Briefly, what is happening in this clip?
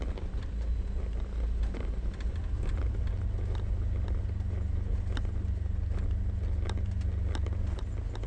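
Engine of an orange off-road Ranger vehicle running steadily at low speed on a rocky trail, with frequent rattles and knocks as it bounces over loose stones.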